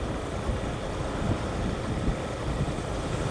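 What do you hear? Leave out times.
Riding noise of a Honda Bros 160 motorcycle: its single-cylinder engine running under way, mixed with gusty wind on the microphone.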